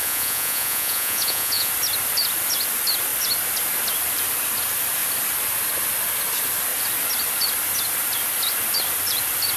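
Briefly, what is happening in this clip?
Shallow stream flowing over flat rock, a steady rushing hiss, with a bird calling over it in repeated quick runs of short high chirps.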